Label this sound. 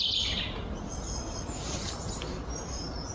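bird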